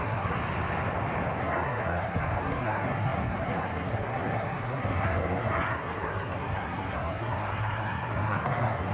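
Jet airliner engines running with a steady, loud rushing noise and a low rumble underneath.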